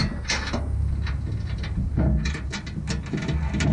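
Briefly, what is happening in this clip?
Socket ratchet clicking in short, uneven runs, with metal knocks, as the hitch's bolts are run into the pickup frame's weld nuts.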